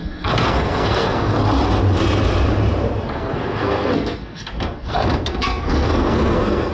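Collapsible steel scissor gate of a freight elevator being hauled across, its lattice bars rattling and clanking with a run of sharp metal knocks and a low rolling rumble.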